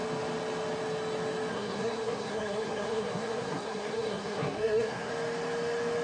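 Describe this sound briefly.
Vacuum motor of a homemade vacuum former running steadily, sucking a heated plastic sheet down over molds on the perforated platen. It has a steady hum under a loud rushing hiss.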